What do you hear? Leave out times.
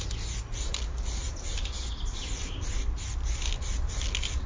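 Aerosol spray paint cans hissing in many short and longer bursts as strokes are sprayed onto a wall.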